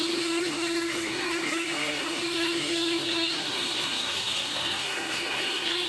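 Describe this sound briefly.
Rotary tablet press and its conveyor line running: a steady machine drone with a constant motor hum and a hiss over it.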